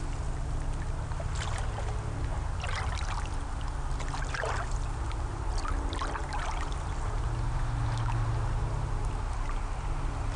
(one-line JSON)
{"title": "East Bay Park, Traverse City, MI, USA - Freezing Ripples in February", "date": "2016-02-04 14:55:00", "description": "Thursday afternoon on a winter's day. Minor water movement heard, near shore, with most of bay otherwise frozen. Airplane headed to/from nearby airport heard. Stereo mic (Audio-Technica, AT-822), recorded via Sony MD (MZ-NF810, pre-amp) and Tascam DR-60DmkII.", "latitude": "44.76", "longitude": "-85.58", "altitude": "175", "timezone": "America/Detroit"}